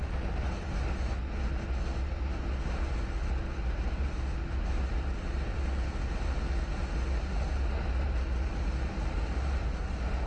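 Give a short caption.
Snowmobile engine running steadily while riding a trail.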